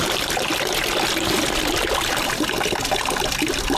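Water running and splashing steadily, a continuous trickling, pouring rush.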